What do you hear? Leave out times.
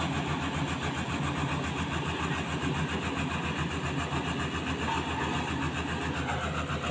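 Lonking single-drum road roller's diesel engine running steadily as the machine drives and turns.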